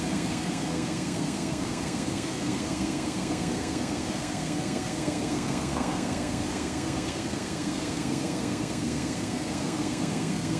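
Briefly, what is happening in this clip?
Steady, loud din of palm oil mill machinery running: a hum with several held tones under a constant hiss.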